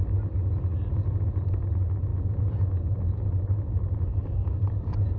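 Airbus A320 taxiing, heard from inside the cabin: a steady low hum from the engines at taxi power, with rumble.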